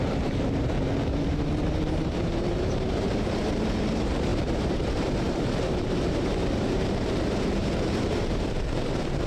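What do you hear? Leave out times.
Honda CBR900RR inline-four motorcycle engine heard from the rider's helmet camera.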